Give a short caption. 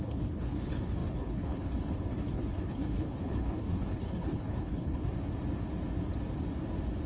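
Steady low rumble of an Airbus A319's engines and airflow heard inside the cabin from a window seat over the wing, during the descent on approach. A few faint steady high tones sit above the rumble.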